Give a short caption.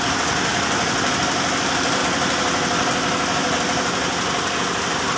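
Yanmar TF105R single-cylinder diesel engine running steadily, belt-driving a two-cylinder piston air-compressor pump on test, a rapid even chugging.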